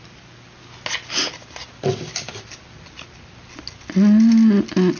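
Scissors snipping through black paper a few times, faintly. About four seconds in, a woman's voice gives a short held sound and then two brief ones.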